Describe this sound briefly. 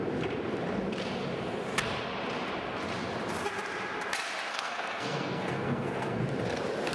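Skateboard wheels rolling on concrete ramps, with sharp clacks of the board popping and landing scattered throughout.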